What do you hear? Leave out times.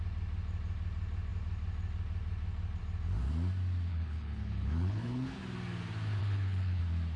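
Dodge pickup's Cummins diesel engine heard at the tailpipe of a new 4-inch Banks Monster cat-back exhaust with muffler: idling steadily.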